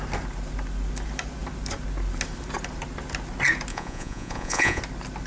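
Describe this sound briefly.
Soft clicks and taps of fingers handling a cassette deck's tape transport while stretching a new rubber belt onto its pulleys.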